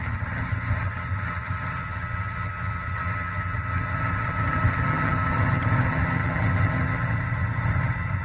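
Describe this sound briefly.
Honda Gold Wing GL1800's flat-six engine running at a steady cruise with constant wind and road noise.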